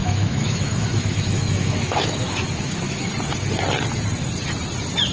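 A person eating noodles from a leaf plate with a spoon, making a few short scraping and chewing noises about one and a half and three and a half seconds in. Near the end a bird chirps several times in quick succession.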